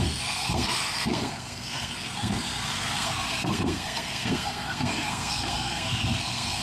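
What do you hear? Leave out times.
Radio-controlled off-road cars racing on a dirt oval, their motors running in a steady high haze, with a dozen or so irregular short thumps.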